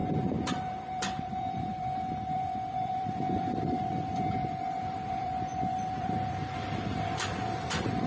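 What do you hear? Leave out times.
Enoshima Electric Railway level-crossing warning alarm starting up and sounding one steady tone as the barriers lower, over the low noise of passing road traffic and wind.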